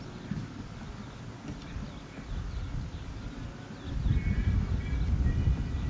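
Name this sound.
birds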